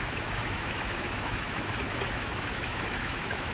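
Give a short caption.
Heavy mountain stream: a steady, even rush of flowing water that does not change.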